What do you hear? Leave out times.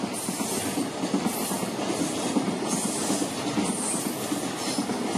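A long freight train of loaded container flatcars rolling past at speed: a steady rumble with the wheels clacking at intervals over the rails.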